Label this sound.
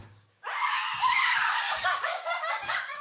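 laughter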